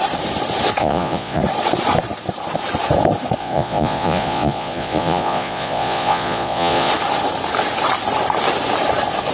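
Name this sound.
footsteps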